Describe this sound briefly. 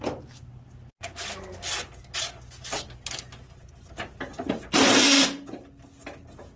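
A power tool runs in bursts while car parts are taken apart.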